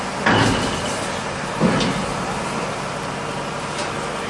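Truck engine running steadily, with two loud thumps, about half a second in and again a little under two seconds in.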